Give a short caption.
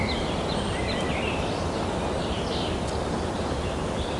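Outdoor ambience.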